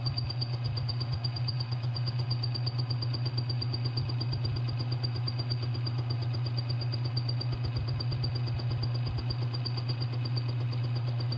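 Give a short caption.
Smithy CB-1220XL combination lathe-mill running with its chuck spinning, a steady hum, while a facing cut is taken on a piece of metal.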